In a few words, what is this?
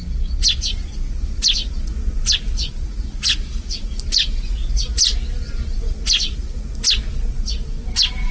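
sparrow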